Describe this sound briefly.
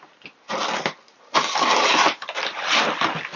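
Packing tape on a cardboard shipping box being slit with a box cutter and pulled off: a string of short scraping and tearing sounds, with the cardboard rustling and knocking.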